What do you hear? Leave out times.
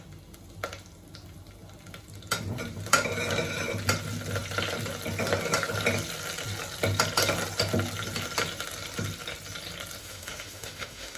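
Hot oil sizzling in a pot with dried red chillies and curry leaves.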